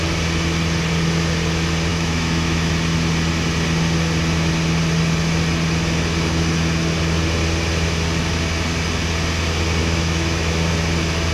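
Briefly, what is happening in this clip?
Cabin of a 1961 Piper PA-22-108 Colt in flight: its four-cylinder Lycoming O-235 engine and propeller droning steadily at cruise-climb power.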